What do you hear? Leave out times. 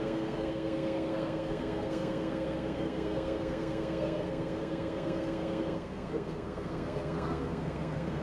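Cabin sound of a 2010 Gillig Low Floor BRT transit bus under way, its Cummins ISL diesel and Allison B400R automatic transmission running with a steady rumble.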